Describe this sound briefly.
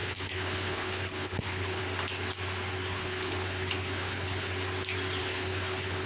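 Hot oil sizzling in a kadai, a steady hiss full of small crackles and pops.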